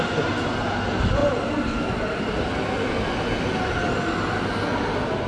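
Background hubbub of a busy indoor market hall: faint distant voices of shoppers and vendors over a steady hum.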